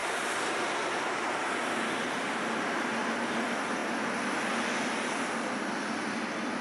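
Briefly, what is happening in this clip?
Jet airliner engine noise, a steady rush from a twin-jet climbing away.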